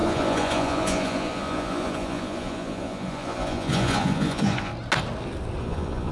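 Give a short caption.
Skateboard wheels rolling on concrete with a steady low rumble.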